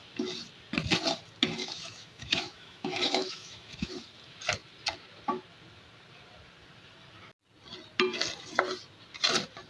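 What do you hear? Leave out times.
Spatula scraping and stirring dry rice grains, peanuts and desiccated coconut around a metal kadai as they dry-roast. Faint, quick, irregular strokes.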